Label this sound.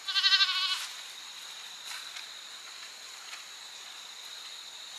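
animal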